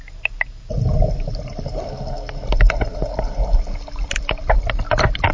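A boat's motor running on the water, coming in about half a second in as a steady low rumble, with many sharp knocks and clicks on top.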